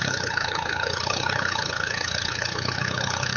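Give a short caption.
XCMG XE140 crawler excavator's diesel engine working under hydraulic load as the machine swings, dumps earth and digs, with a high whine over the engine note.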